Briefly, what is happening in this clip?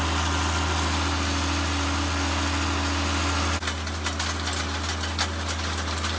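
International Harvester 686 tractor's engine running steadily while it pulls a John Deere 700 hydraulic hay rake, heard from the operator's seat beside the exhaust stack.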